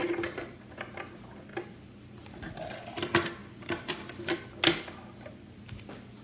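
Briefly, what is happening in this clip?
Hot Wheels Monster Truck Minis plastic toy trucks being set down and shuffled into a row on a wooden table: scattered light clicks and taps at irregular intervals.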